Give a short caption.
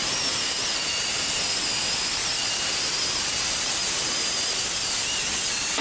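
Oregon CS1500 electric chainsaw ripping a full-depth cut through a cedar log on an overhead mill.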